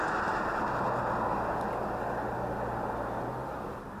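A vehicle passing on the road, its tyre and road noise fading steadily as it drives away.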